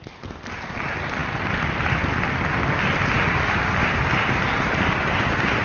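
A small concert audience applauding: a few scattered claps swell within about a second into steady clapping.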